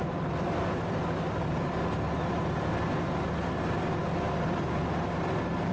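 Engine of a WWII-era DUKW amphibious duck boat running steadily as the boat cruises afloat, with a low, even drone.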